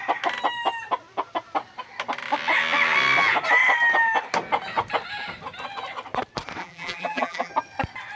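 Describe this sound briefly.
Several gamecock roosters crowing and clucking, calls from different birds overlapping.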